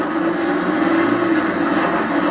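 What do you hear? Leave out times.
Soundtrack of a TV drama heard through a television's speaker.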